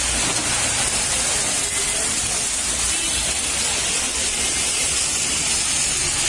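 Heavy rain pouring steadily, a dense even hiss, with the low rumble of traffic passing on the wet road.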